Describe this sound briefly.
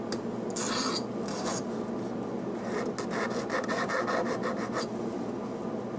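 Flat hand file scraping back and forth over a small stamped brass connecting rod, taking the burrs off its rough back.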